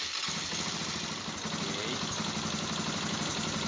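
Honda NX400i Falcon's single-cylinder engine starting up, catching about half a second in, then idling steadily.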